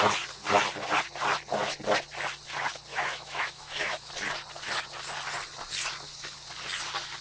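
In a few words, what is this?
shovel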